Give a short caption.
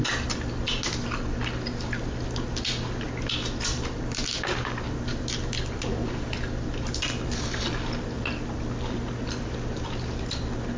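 Close-up eating of steamed blue crabs: chewing, with scattered short cracks and clicks of the shells being broken and picked apart, over a faint steady low hum.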